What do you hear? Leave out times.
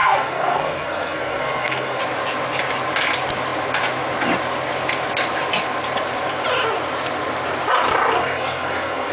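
Young Maltese puppies yipping and whimpering as they play.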